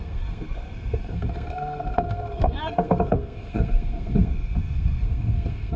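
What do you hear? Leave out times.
Water rushing along the hull of a Young 88 keelboat sailing hard and heeled, mixed with wind buffeting the camera microphone.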